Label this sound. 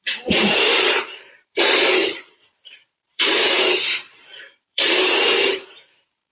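breathing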